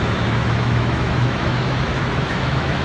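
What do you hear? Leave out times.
Jet airliner engines running at an airport: steady broad engine noise.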